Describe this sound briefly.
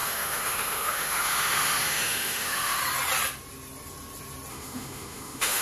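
Knife grinding: a deba blade held flat in a wooden holder is pressed against a large rotating grinding wheel.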